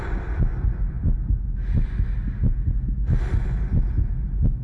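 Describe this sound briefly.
Dramatic underscore of a fast, deep heartbeat-like throbbing over a low hum.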